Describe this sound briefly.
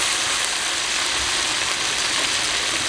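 Pieces of pork sizzling in hot fat in a metal wok as they are stir-fried with a metal spatula.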